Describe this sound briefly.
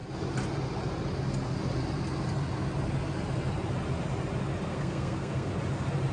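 Water-curtain paint spray booth running.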